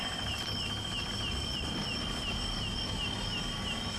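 Insect chirping in a steady high trill that pulses about four times a second, over a low rumble.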